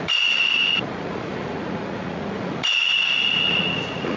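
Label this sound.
baseball bat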